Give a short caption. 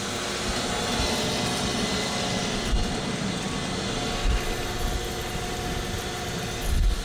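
Hyd-Mech S20 horizontal metal-cutting bandsaw running with its blade moving and coolant spraying onto the table: a steady motor hum and hiss that grows gradually louder.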